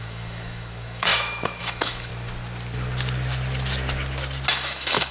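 A few sharp clicks and knocks over a steady low hum. The last, about four and a half seconds in, comes as a putted plastic golf disc reaches the metal chain basket.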